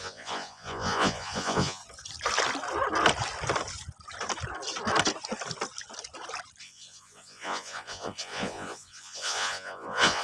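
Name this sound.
water splashing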